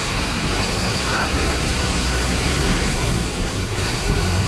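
Mascarello Gran Via city bus heard from inside the cabin while driving: its engine runs steadily under the road noise.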